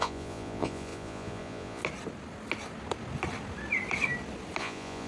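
Knife slicing through peeled raw potato and knocking on a wooden cutting board: about seven sharp chops, roughly one every three-quarters of a second. A bird chirps briefly about three and a half seconds in.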